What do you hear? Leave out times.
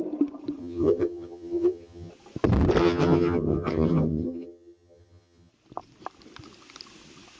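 Muffled underwater sound through a submerged camera.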